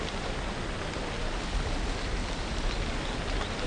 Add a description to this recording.
ambiance enregistrée sur le tournage de bal poussiere dhenri duparc